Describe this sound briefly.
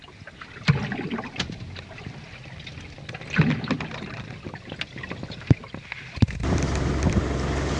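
Creaks and scattered knocks from a wooden sailing lugger's hull below deck as she works in the sea.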